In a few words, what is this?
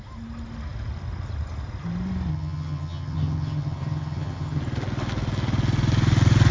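motorbike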